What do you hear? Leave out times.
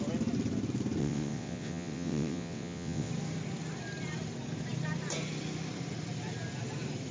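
Small motorcycle engines idling steadily, with people talking indistinctly around them.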